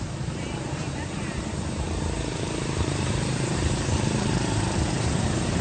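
Low rumble of a passing motor vehicle, slowly growing louder.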